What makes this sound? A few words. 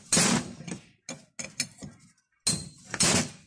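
hand tools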